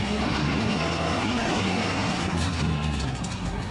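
Tire-service truck's engine running, a steady low drone that eases off near the end.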